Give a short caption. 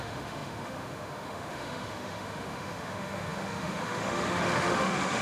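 Greyhound intercity coach driving past on a city street.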